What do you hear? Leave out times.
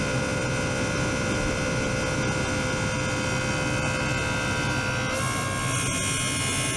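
Ultrasonic transducer running in a small water tank, giving a steady whine of several high-pitched tones over a low hum.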